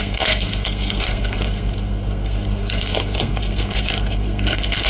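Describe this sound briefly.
Handling noises of a small card and paper: scattered light clicks and short rustling, crinkling bursts.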